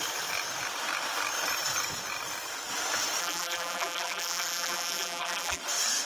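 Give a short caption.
Belt-driven wood lathe running while a hand-held chisel cuts into a spinning wooden blank, roughing it from square to round: a steady, loud scraping hiss of wood being turned.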